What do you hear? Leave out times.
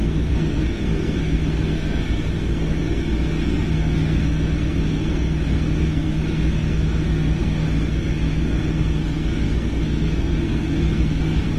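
Single-engine light aircraft's engine and propeller droning steadily in flight, heard from inside the cockpit, with a strong low hum and no change in pitch.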